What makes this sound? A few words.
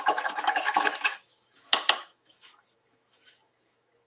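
paintbrush rinse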